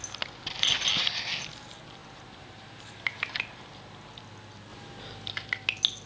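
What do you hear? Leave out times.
A kitten scrambling about a fabric cat tent on a cane frame: scattered scratches, taps and rustles of claws on cloth.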